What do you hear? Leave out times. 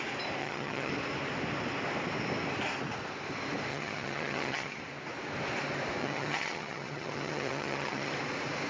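Loud, steady clatter of a bottling-line conveyor carrying crates of empty glass bottles, with a few sharp knocks as plastic crates are pushed onto the rollers.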